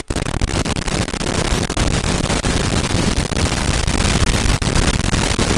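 Loud static hiss with crackles on the analog FPV video link's audio channel, typical of the signal breaking up. It starts a moment in and cuts off abruptly at the end.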